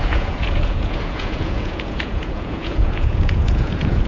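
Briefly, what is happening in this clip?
Wind buffeting the microphone of a moving camera, a rumble that swells and fades, with steady crackling from rolling or stepping over gravel and rough concrete paving.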